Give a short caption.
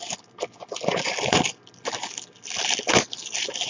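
Cellophane shrink wrap on a trading-card box being torn off by hand, crinkling and crackling in irregular bursts.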